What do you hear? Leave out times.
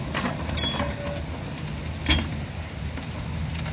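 Large-scale model railway freight cars rolling slowly over rail joints and a turnout, with scattered metallic clicks and clinks from wheels and couplers.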